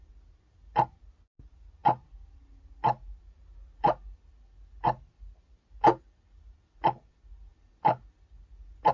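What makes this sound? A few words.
clock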